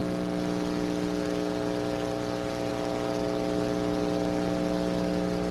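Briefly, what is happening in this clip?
Steady electrical hum and buzz made of several steady tones layered together, unchanging in pitch and level.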